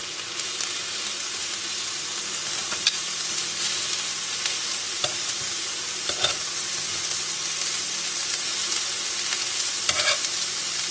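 Shrimp sizzling steadily in a hot ridged grill pan as they sear. A few separate clicks of metal tongs against the pan come through as the shrimp are turned over.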